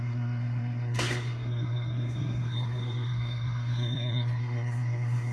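Steady low machine hum, with a single sharp knock about a second in.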